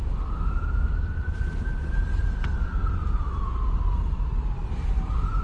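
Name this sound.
siren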